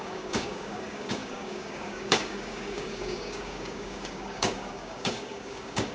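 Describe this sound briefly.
Cooked parottas being slapped and crushed by hand on a steel counter to loosen their flaky layers: eight sharp slaps at uneven intervals.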